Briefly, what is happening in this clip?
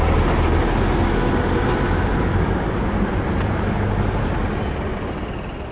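Road traffic noise: a heavy goods truck passing close by on the highway.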